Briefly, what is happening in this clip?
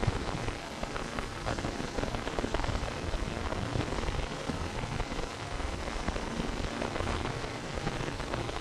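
Steady, even hiss with a faint low hum underneath.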